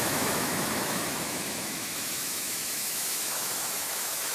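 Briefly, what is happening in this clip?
Rough surf breaking on a sandy beach.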